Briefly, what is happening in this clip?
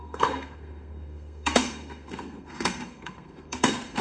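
Metal pressure cooker being handled.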